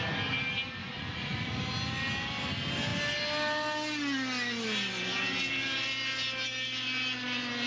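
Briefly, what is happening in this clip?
Several two-stroke, air-cooled kart engines racing, their high-pitched notes rising and falling as they rev and pass by, often overlapping.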